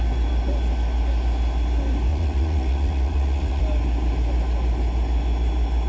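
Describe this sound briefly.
Locomotives at a platform: a steady low rumble of diesel engine running.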